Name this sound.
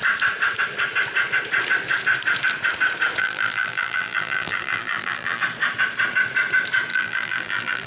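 model train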